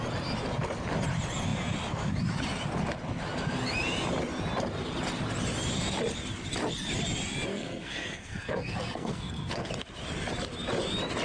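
Radio-controlled monster trucks racing on dirt, their motors whining up and down in pitch as they speed up and slow down, with tyres scrabbling and occasional sharp knocks. The sound drops off suddenly near the end.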